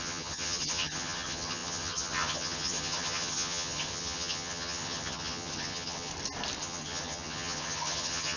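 Battered fish pieces deep-frying in a pot of hot oil: a steady bubbling hiss, with a few sharp ticks along the way.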